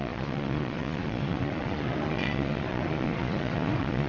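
Steady background din of a busy hawker centre: low rumbling noise with faint distant chatter mixed in.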